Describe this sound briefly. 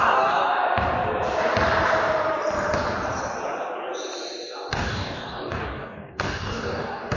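Voices with repeated sharp thuds.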